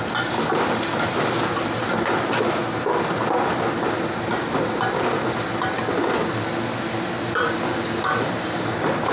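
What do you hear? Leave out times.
Chopped onions and whole spices sizzling in butter in an aluminium pot, stirred with a wooden spoon that scrapes and knocks against the pot again and again.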